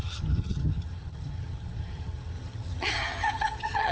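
A short low rumble about half a second in, then a person giggling in short, high bursts for the last second.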